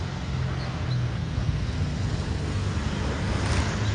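Low, steady rumble of a distant Airbus A350's jet engines as it comes in to land, slowly growing louder, mixed with wind buffeting the microphone.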